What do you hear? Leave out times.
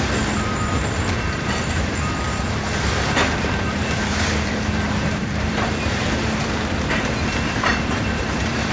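CSX freight train's covered hopper cars rolling past at speed: a steady rumble and rattle of steel wheels on rail.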